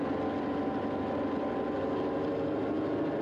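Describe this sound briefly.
EMD GP9 diesel-electric locomotive's two-stroke V16 567 engine running steadily while pulling the train, heard from the cab.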